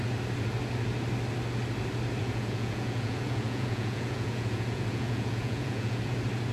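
Steady low hum of a running machine under a soft, even hiss, unchanging throughout.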